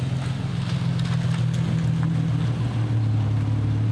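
Infiniti G37's V6 running through a resonator-deleted exhaust as the car creeps at low speed, a steady low drone whose note settles a little about halfway through.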